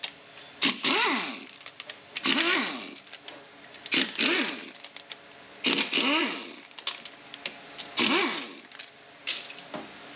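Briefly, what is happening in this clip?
Pneumatic air ratchet spinning out the 8 mm bolts of a transmission oil pan.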